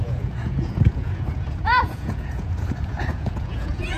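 Children's football match: a dull thud of the ball about a second in, then one short high-pitched shout from a child, over a low background of distant voices.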